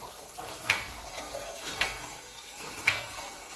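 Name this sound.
water splashing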